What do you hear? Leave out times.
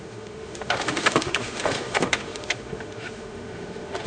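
Inside a vehicle cab on a rough, snow-covered dirt track.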